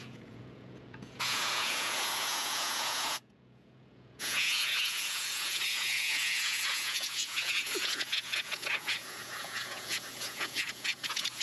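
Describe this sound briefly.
Aerosol can of foaming coil cleaner spraying onto an RV rooftop air conditioner's coil with a crackling hiss, in two bursts.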